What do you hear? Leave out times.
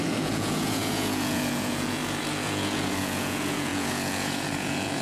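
Small racing go-kart engines running on a dirt oval, their pitch rising and falling as the karts speed up and slow through the turns.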